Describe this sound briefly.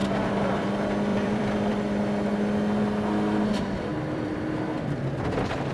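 Volvo 240 rally car's four-cylinder engine heard from inside the cabin, held steady at high revs on gravel.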